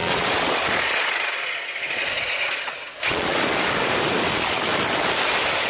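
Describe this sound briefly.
Parkside PBH 1500 F6 SDS hammer drill in chisel mode, hammering a flat chisel into a plastered masonry wall and chipping it away. It runs in several long bursts with short breaks between them.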